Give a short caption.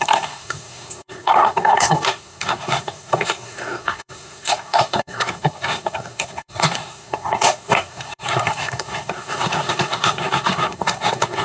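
Steel jaws being swapped in a Proxxon lathe's three-jaw chuck: irregular metallic clicks and clinks as the jaws are handled and slid into their slots, with a few short stretches of scraping.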